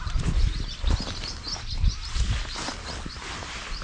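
Rural outdoor ambience: an irregular low rumble with a few soft thumps, and faint, quickly repeated high chirps of birds.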